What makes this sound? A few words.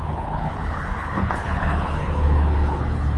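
vehicle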